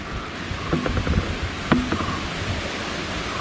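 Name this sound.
bird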